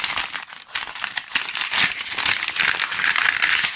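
Crinkling and rustling as a cloth gift pouch is handled open and a stack of paper scratch cards is pulled out of it, a dense crackle that gets louder near the end.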